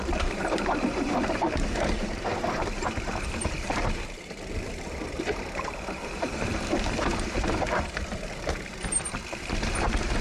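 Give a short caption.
Kona Process 153 full-suspension mountain bike riding down a dirt singletrack trail: steady tyre noise over the ground, with frequent clicks, knocks and rattles from the bike as it rolls over roots and rocks.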